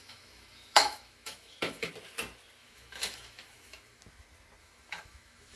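Irregular light knocks and clicks of plastic containers being handled: chopped celery tipped from a plastic cup into a plastic blender jar, the cup set down and the jar picked up. The sharpest knock comes about half a second in.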